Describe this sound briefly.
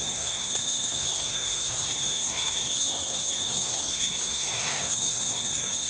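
Crickets chirring steadily in the evening background.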